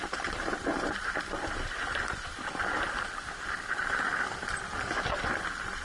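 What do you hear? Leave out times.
Dirt bike engine running at low revs on a rough downhill trail, with irregular knocks and clatters from the bike jolting over bumps and rocks, a few of them sharp.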